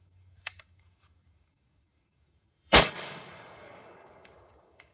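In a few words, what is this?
shotgun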